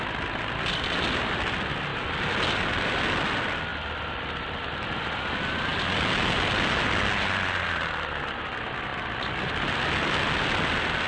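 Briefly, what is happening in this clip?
A radio-controlled model airplane's motor running in flight, picked up by a camera on board the plane: a loud, steady drone mixed with wind rush, its pitch slowly wavering up and down.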